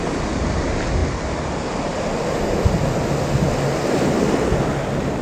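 Ocean surf breaking and washing through shallow water around the angler, with wind buffeting the microphone.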